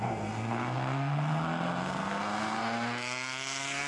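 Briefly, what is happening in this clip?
Historic racing car engines accelerating.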